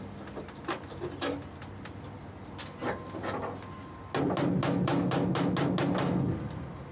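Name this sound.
hammer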